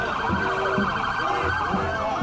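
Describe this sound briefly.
Police car sirens sounding together, several overlapping.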